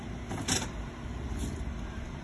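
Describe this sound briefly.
Nissan Juke's engine idling, with a series of short clicks and clunks as the automatic gearbox selector is moved between drive, park and reverse.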